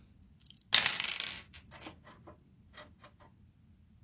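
Small plastic toy eggs clatter briefly about a second in. A run of about seven light plastic clicks follows as they are set onto the door shelf of a toy refrigerator.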